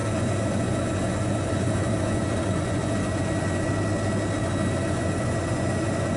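Helicopter in flight heard from inside the cabin: a steady drone of engine and rotor with a constant thin high whine, unchanging throughout.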